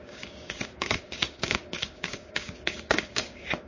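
A deck of round tarot cards being shuffled by hand: an irregular run of sharp card clicks and flicks.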